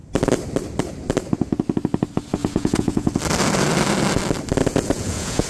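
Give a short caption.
A 150-shot consumer firework cake firing its last shots: a fast volley of launches and bursts.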